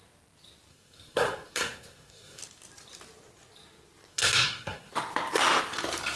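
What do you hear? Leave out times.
Hands handling small cardboard boxes, plastic-wrapped sweets and small plastic toys on a tabletop: rustling and crinkling of wrappers, scraping card and clicks of plastic, in irregular bursts with a few short pauses.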